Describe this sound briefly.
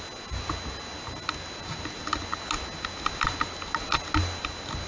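Handling and movement noise picked up by a rifle-mounted night-vision scope.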